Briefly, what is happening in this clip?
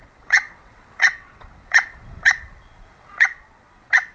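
Junglefowl hen lure call.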